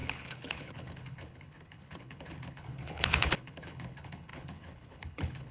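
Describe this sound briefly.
Typewriter keys clacking in an irregular run of sharp strikes.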